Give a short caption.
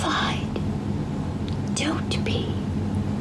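A woman whispering, breathy and low.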